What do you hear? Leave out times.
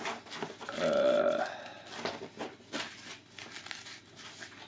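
Plastic pieces of a snap-together Transformers Construct-Bots Optimus Prime figure clicking and knocking as they are twisted and handled, mixed with the pages of a paper instruction booklet being turned.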